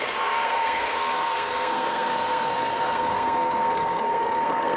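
Greenworks 2300 psi electric pressure washer running steadily under load, spraying through a 3.5 mm 40-degree nozzle into a bucket at about 1200 psi. A steady hum with several held tones sits over a hiss of water.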